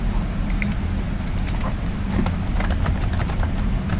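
Computer keyboard typing in short runs of keystrokes, as a word is entered into a software dialog, over a low steady hum.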